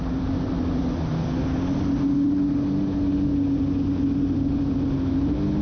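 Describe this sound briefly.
Jet ski engine running hard at planing speed, a steady drone mixed with wind and water spray.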